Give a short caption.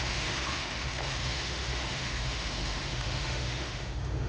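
Kubbeh deep-frying in hot oil.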